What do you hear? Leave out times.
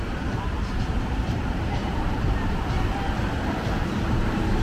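Outdoor street ambience: a steady low rumble with faint voices in the background.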